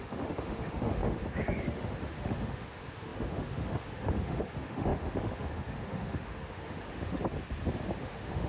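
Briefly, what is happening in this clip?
Heavy ocean surf breaking and churning against a stone sea wall, with strong wind buffeting the microphone in gusts.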